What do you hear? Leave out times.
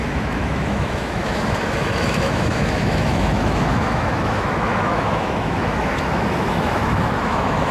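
Steady road traffic noise.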